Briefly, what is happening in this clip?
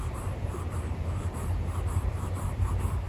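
Sleeping kitten snoring.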